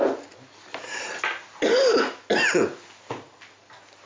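A man coughing and clearing his throat several times in short bursts, loudest about two seconds in.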